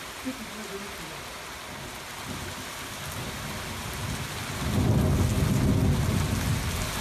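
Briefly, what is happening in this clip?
Thunderstorm: a steady hiss of rain.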